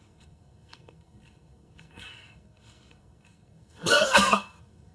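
A man coughing and gagging from the burn of a raw jalapeño: a loud double cough about three and a half seconds in, then a short sharp one near the end.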